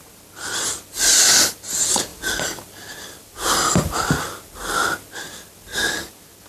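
Heavy breathing of a man doing push-ups: short, noisy breaths out and in, about one a second, with a sharp click about four seconds in.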